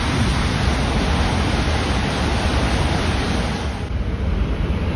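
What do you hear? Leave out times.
Shinkansen bullet trains passing at high speed, one after another: a loud, steady rush of air and wheel-on-rail noise.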